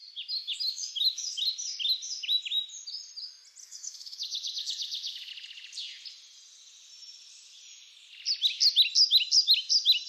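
Birds chirping: many quick, overlapping, downward-sliding chirps, with a denser buzzy trill in the middle and the loudest burst of chirping near the end.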